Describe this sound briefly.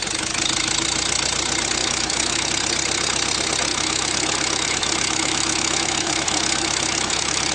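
Ford Model A four-cylinder flathead engine on a run stand starting from cold.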